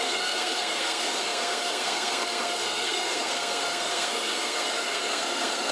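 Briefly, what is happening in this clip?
Random orbital sander with 80-grit paper working Baltic birch plywood edges: a steady high motor whine that dips briefly in pitch a few times as it is pressed into the wood.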